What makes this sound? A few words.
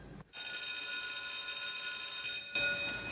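bell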